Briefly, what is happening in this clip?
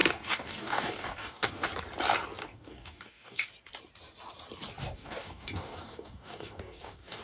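Close-up eating sounds: fast food (burgers, fries, chicken wings) being bitten, crunched and chewed.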